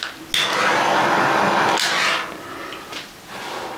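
A hand-held heat tool used to fuse encaustic wax: it switches on with a sharp click, hisses steadily for about a second and a half, and ends with a second click.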